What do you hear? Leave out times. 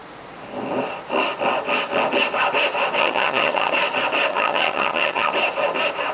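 Dovetail backsaw cutting dovetail tails freehand in a curly maple board.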